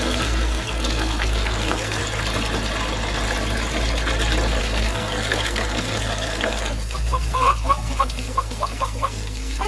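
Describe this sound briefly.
Water running from a pipe and splashing over vegetables and into a metal basin as they are rinsed.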